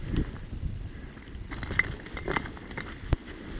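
Low, uneven rumble of wind and movement on a body-worn camera's microphone, with scattered clicks and rustles of gear shifting over rock.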